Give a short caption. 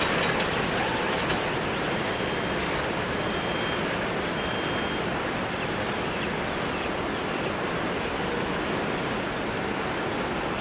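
R62 subway train on an elevated steel structure.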